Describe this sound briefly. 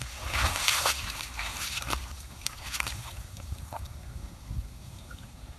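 Pond water splashing and sloshing as a man wades and moves a hand net through shallow water.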